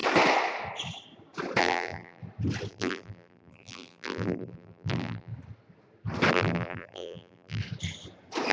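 Squash rally: the ball smacks sharply off the rackets and the walls, one to two hits a second, each ringing briefly in the enclosed court.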